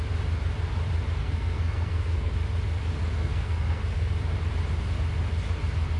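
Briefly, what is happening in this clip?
Ilver 34 Thesi motor cruiser's engines running steadily under way, a deep drone with a rush of wind and water over it.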